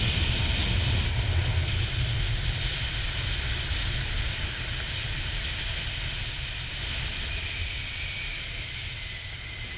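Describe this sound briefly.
Wind rushing and buffeting over a helmet camera's microphone during a parachute descent under an open canopy, easing off gradually as the canopy slows near the ground, with a faint whistle that slides down in pitch.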